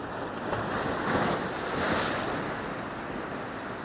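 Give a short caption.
Sea surf washing against a rocky shoreline in a steady rush.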